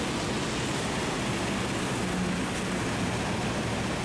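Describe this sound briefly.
Heavy diesel trucks driving past on a rain-soaked road: a steady hiss of tyres through water and falling rain, with a low engine rumble that swells and fades as each truck goes by.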